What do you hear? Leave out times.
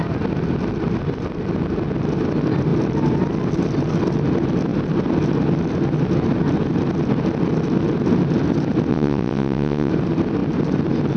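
Boeing 737 landing rollout heard from the cabin over the wing: a loud, steady roar of the engines, the airflow and the wheels on the runway.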